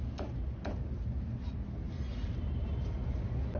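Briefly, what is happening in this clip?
Heavy meat cleaver chopping crispy roast pork belly on a thick wooden chopping block.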